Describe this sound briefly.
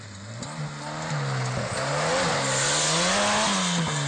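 Rally cars at full throttle on a gravel stage.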